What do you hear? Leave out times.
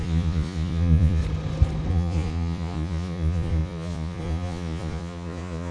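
Motorboat engine running at a steady low hum, with wind buffeting the microphone.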